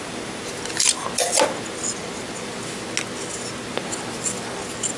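Sharp clicks of small metal tube clamps and carbon-fibre gimbal parts knocking together as the clamps are fitted onto the tubes: three close together about a second in, one more about two seconds later, then a few faint ticks.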